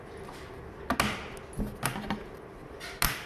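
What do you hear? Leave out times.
Plastic wedge buttons being pushed by thumb into holes along the edge of a wooden furniture panel: a string of sharp clicks and knocks, some with a short scrape.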